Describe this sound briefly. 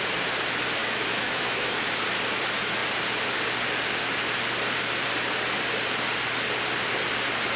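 Aquarium filters and air pumps running: a steady rushing noise with a constant low hum.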